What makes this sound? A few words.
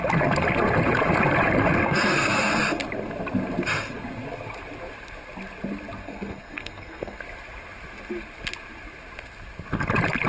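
scuba bubbles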